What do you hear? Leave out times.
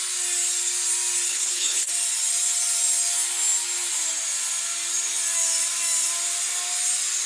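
Bosch handheld marble saw (serra mármore) fitted with a toothed wood blade, cutting through a sheet of marine plywood.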